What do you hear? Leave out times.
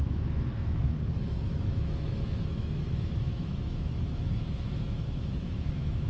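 Steady low machinery hum.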